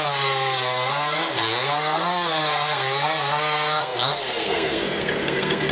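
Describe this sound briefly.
Petrol chainsaw running and cutting into a large teak log, its engine speed rising and falling over and over as the throttle is worked and the chain bites.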